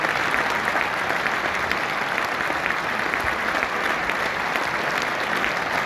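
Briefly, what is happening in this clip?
Large theatre audience applauding, a dense, even clapping that holds steady throughout.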